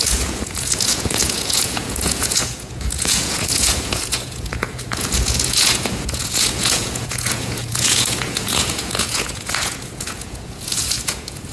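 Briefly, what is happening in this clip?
Floam (tiny foam beads held together in slime) crackling and crunching as fingers squeeze and pull clumps of it out of a plastic tray.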